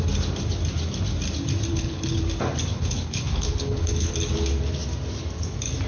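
Hands rubbing oil into a baby's leg, with a woman's bangles clinking lightly in many small quick clicks, and one sharper knock about two and a half seconds in.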